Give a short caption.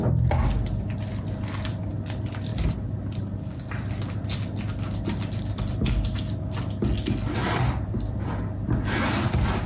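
A spatula scraping and knocking in a glass mixing bowl, and wet leek filling being scraped out and dropping into a metal loaf tin: scattered clicks and a few sharp knocks over a faint steady hum.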